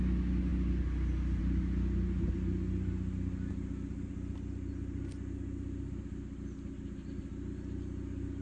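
A steady low mechanical rumble with a hum, like a motor or engine running, slowly growing fainter. A few short sharp clicks come near the end.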